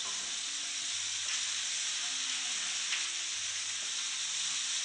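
Sliced onion, red and green bell peppers and chili sizzling in olive oil in a frying pan as they are sautéed, a steady frying hiss. A spatula clicks lightly against the pan twice.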